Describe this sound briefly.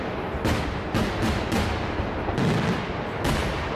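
Daytime aerial fireworks shells bursting overhead: about eight sharp bangs in quick, irregular succession over a steady din of further reports.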